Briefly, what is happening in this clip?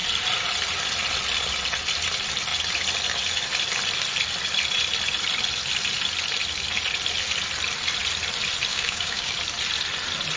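Hot oil sizzling and crackling steadily in a pan as kofta balls deep-fry.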